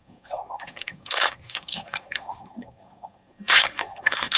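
Foil wrapper of a trading-card pack crinkling in the hands as it is handled and opened, in short irregular rustles, loudest near the end.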